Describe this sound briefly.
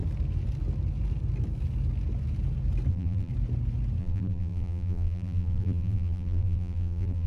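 Car cabin road noise while driving on a wet road: a steady low rumble of engine and tyres.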